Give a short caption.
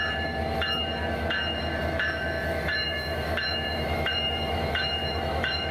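Diesel locomotive engine, an EMD SD70ACE, running with a steady hum.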